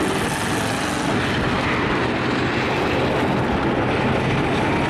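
Race car engines of several cars towing boat trailers around a short oval, one loud, steady, noisy din with no single engine note standing out.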